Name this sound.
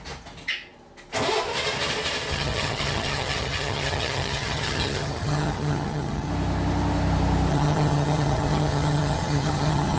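car engine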